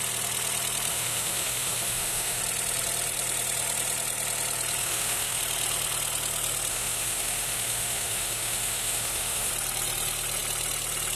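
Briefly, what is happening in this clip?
Renault Clio II petrol engine idling steadily.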